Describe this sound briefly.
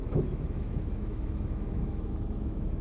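Freightliner M2 tow truck's diesel engine running steadily at idle.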